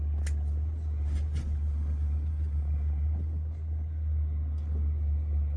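A steady low hum, with a few faint clicks about half a second and a second in.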